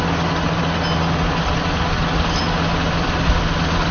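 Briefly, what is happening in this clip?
Kubota L4060 tractor's diesel engine idling steadily.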